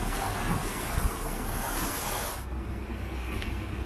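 Sailing yacht under engine in calm water: a steady low engine drone under a rushing hiss of wind and water. The hiss cuts off suddenly about two and a half seconds in, leaving the engine drone.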